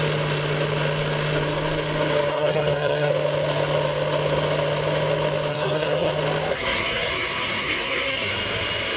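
Countertop blender motor running steadily, pureeing a full jar of roasted pumpkin soup. About six and a half seconds in its tone shifts to a higher whine.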